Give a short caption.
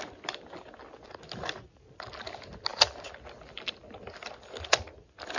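Wooden toy train cars rolling along wooden track: faint, irregular light clicks and clatter from the wheels running over the track.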